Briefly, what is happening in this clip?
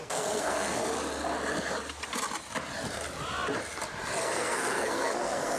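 Skateboard wheels rolling over rough concrete.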